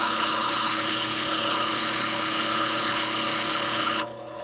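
Lathe parting tool being ground against the fine stone of a bench grinder run at low speed: a steady grinding hiss over the grinder motor's hum, which stops about four seconds in when the tool comes off the wheel, leaving the motor humming.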